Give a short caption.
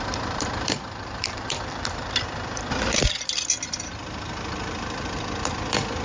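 A car engine idling steadily, with scattered sharp plastic clicks as a hard plastic tape dispenser is handled and set on concrete.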